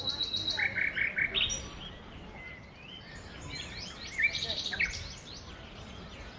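Small songbirds singing and chirping among the trees: a quick run of high repeated notes at the start, four lower notes about half a second in, and a burst of varied chirps about three and a half to four and a half seconds in.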